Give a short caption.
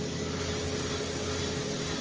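Running machine-shop machinery.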